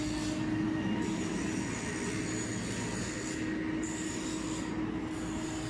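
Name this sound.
machine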